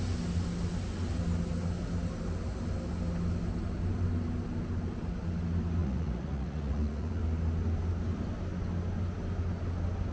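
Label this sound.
backup alarm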